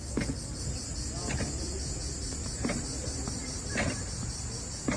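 Cicadas in the pine trees keep up a steady, high, pulsing chorus. A short knock comes about once a second over a low rumble.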